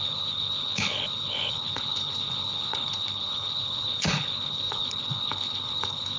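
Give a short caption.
A car engine running as the car drives up.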